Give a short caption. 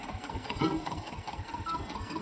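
Swaraj 724 tractor's diesel engine idling with a steady, even chug.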